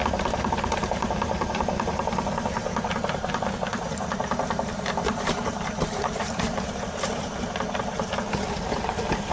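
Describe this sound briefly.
Electric meat grinder running steadily while grinding apple halves. Its motor hum is overlaid by a fast, dense rattle from the auger forcing apple through the cutting plate.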